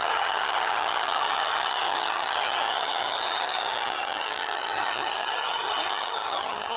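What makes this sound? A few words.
crowd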